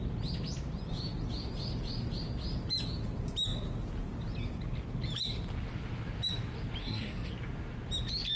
Garak-ro, Gimhae-si, 韓国 - Birds singing
Birds singing, Traffic Sound, Aircraft flying through
Zoom H2n MS+XY
Gimhae, Gyeongsangnam-do, South Korea, 15 December 2014, 10:22